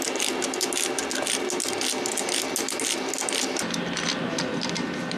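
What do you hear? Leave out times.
Metal parts of a lathe chuck clicking, clinking and scraping as they are handled and fitted together by hand.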